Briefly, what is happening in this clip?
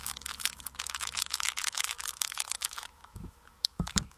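Crinkling and tearing of a foil-lined plastic wrapper on a pack of wafer biscuits as it is torn open, in irregular bouts, with light clicks and crunches as the crisp wafers are taken out and laid in an enamel bowl.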